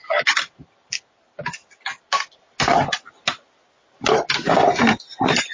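Hand-cranked die-cutting machine feeding a plate sandwich through its rollers to cut a paper flower: a run of irregular clicks and cracks that come thicker near the end.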